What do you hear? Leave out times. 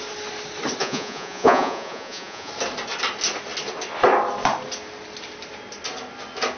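Irregular knocks, clicks and clinks of tools and parts being handled, some with a short metallic ring.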